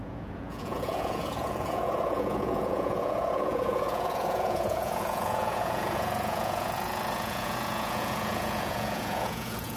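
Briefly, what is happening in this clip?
Reciprocating saw cutting through the rusted sheet-metal floor pan of a car.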